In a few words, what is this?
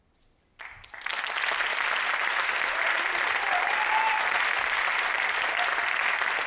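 audience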